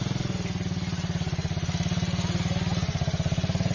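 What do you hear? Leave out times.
Small ATV (quad bike) engine running at low speed as the quad drives past.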